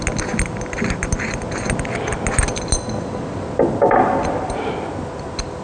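Light clicks and clinks of a pipe union being handled and screwed together by hand on a water pump's discharge pipe, with a short, louder rattle of knocks about four seconds in.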